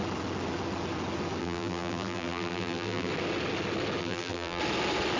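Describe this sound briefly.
Chevy 350 small-block V8 with throttle body injection running steadily at idle.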